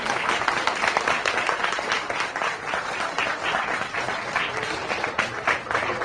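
Audience applauding: many hands clapping in a dense, steady patter that thins out near the end.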